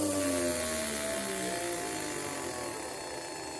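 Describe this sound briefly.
Small brushed DC motor driven by Raspberry Pi PWM, spinning down as the duty cycle is ramped from about 78% toward zero. Its whine falls steadily in pitch and grows fainter.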